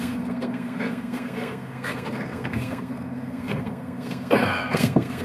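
A steady low mechanical hum, with a few faint scrapes and knocks and a brief louder noise about four and a half seconds in.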